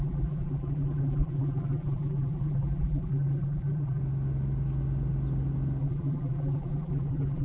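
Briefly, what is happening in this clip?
Helicopter running steadily, heard from inside the cabin: a loud, constant low hum that does not change.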